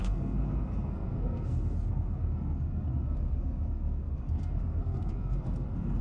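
Intercity bus heard from inside the passenger cabin as it moves slowly: a steady low engine and road rumble, with a few faint ticks and rattles.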